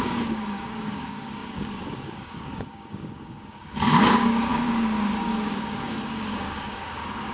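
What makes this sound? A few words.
car exhaust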